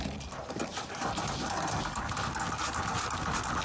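Corrugated plastic RV sewer hose being pushed into the bumper's storage tube, its ribs rattling and scraping against the tube in rapid, irregular clicks.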